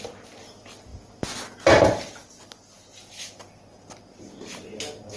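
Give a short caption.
Kitchen handling sounds.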